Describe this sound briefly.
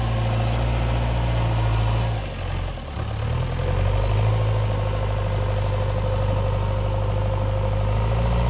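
JCB 3DX backhoe loader's diesel engine running steadily as it pushes soil with its front loader bucket.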